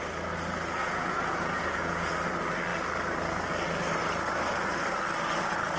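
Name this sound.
helicopter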